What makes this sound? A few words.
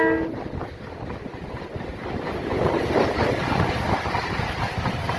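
locomotive horn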